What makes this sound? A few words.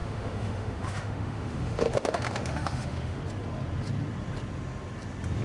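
traffic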